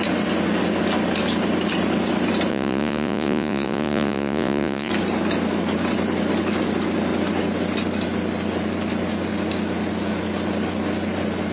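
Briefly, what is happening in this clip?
Steady engine drone of a squid-jigging boat, overlaid with scattered sharp clicks and rattles from the automatic jigging machines reeling in lines and squid.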